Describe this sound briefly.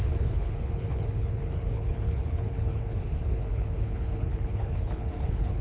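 Inside a coach's passenger cabin at highway speed: a deep, steady rumble of road and engine noise.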